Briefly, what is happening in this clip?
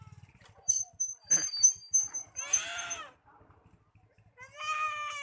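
A bird giving a series of drawn-out, downward-sliding calls.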